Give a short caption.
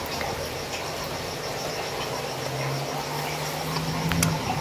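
Insects chirping steadily in the background, an evenly pulsed high trill.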